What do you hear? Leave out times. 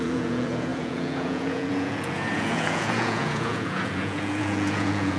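Radical sports-prototype race cars' engines running at low revs as the cars pass slowly one after another, the engine pitch wavering up and down with a few short rises of the throttle.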